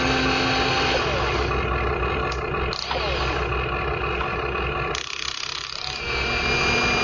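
Electric motors and gearboxes of a HUINA radio-controlled excavator whining as the arm swings over and the bucket digs into sand. Several whines start and stop abruptly, some gliding in pitch, and the sound drops briefly about five seconds in.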